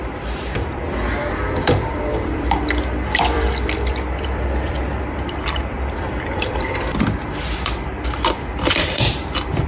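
Milk pouring from a plastic jug into a plastic cup of dark drink, with a few light clicks and taps around it.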